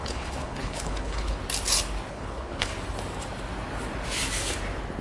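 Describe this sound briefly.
Foil wrapper of a Panini football sticker pack being torn open by hand: a few short crinkling, tearing crackles.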